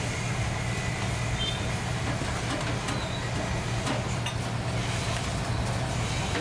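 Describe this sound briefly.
Steady low engine hum under a continuous wash of street traffic noise, with a few faint clicks.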